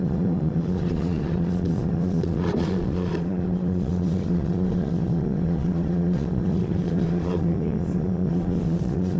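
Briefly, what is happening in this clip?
A steady low hum runs throughout.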